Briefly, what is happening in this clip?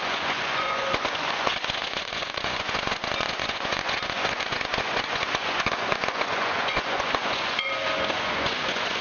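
Strings of firecrackers crackling continuously in a dense, rapid barrage of bangs.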